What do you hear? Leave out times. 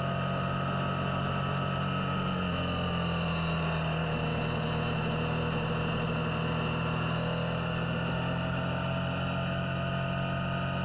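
Motorcycle engine running at road speed.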